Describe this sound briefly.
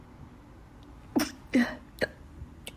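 Short, sharp involuntary bursts from a woman hiccuping while a sneeze keeps building, each falling in pitch.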